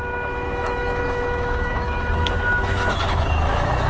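Motor vehicle engine running on the road, a low rumble that grows louder after about three seconds, with a steady whining tone over it that fades out at about the same point.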